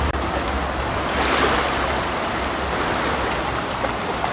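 Steady rush of a fast-flowing river, with light splashing from a dog wading in the shallows.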